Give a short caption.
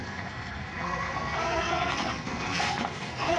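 Radio-controlled mono hull boat with twin brushless outboard motors running at speed across the water: a steady electric motor whine.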